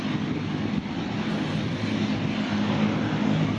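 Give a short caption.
A De Havilland Canada Dash 8-300's twin Pratt & Whitney Canada PW123 turboprops running at low taxi power.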